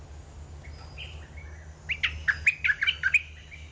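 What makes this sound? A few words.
bulbul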